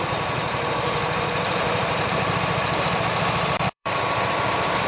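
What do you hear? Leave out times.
Tractor and ATV engines running steadily.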